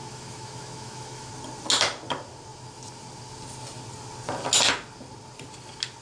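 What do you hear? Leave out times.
Hard plastic clacks and clicks, a dozen or so at uneven intervals, as clear UV-cured resin panels set with neodymium magnets are handled and snapped together edge to edge. A steady low hum runs underneath.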